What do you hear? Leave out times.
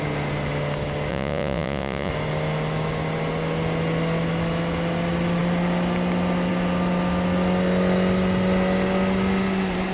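BMW S1000RR inline-four engine running hard under way in fourth gear.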